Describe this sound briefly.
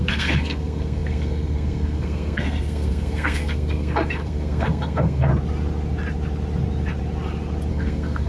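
A steady engine hum.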